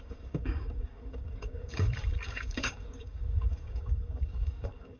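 Water trickling and dripping over a low steady rumble, with two sharp knocks about two and three seconds in.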